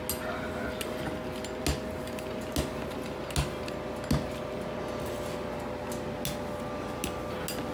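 Pizza cutter clicking and knocking against the counter as it rolls through thin dumpling dough. Four louder knocks come just under a second apart in the middle, with lighter clicks around them, over a faint steady hum.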